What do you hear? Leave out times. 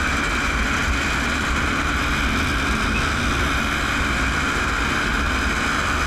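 Small vintage motorcycles running steadily at cruising speed in a column, their engine drone mixed with wind rushing and buffeting on the microphone.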